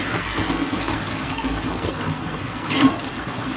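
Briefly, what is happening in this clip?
Vintage American Standard Cadet toilet flushing on a reduced 1.6-gallon tank fill.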